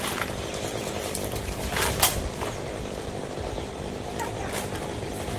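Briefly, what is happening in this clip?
Steady, rough motor noise from the crew's tree-cutting power equipment running.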